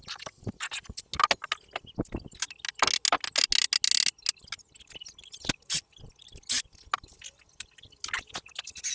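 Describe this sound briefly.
Timber being worked in a carpentry shop: an irregular run of scrapes and knocks.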